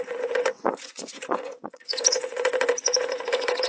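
Small handheld power tool whirring steadily against the steel ax head. It breaks off for just over a second with a few scrapes, starts again, and cuts off abruptly near the end.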